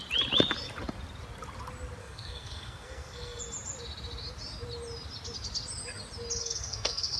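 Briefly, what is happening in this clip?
Small songbirds singing and chirping, many short rising and falling notes, over a low rumble.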